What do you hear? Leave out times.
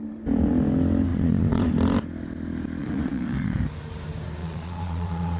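Small motorcycle and scooter engines in a series of short clips cut together.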